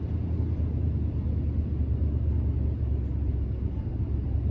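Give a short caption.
Car driving along a flooded, rain-soaked road, heard from inside the cabin: a steady low rumble of engine and tyres.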